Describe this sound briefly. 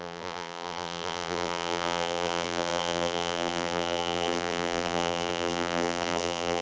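Trains running past on the line.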